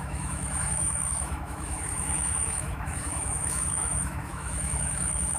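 Insect trilling in one steady high note, broken by short pauses every second or so, over a low steady rumble.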